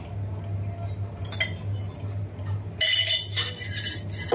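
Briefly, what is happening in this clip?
Steel kitchenware clinking and clattering as a small steel container and a pan are handled at a stove: scattered sharp clinks.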